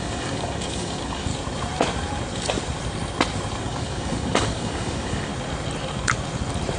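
Four sharp, separate clicks spaced a second or two apart, over a faint steady background hiss.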